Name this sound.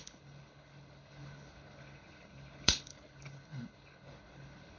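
bolt cutter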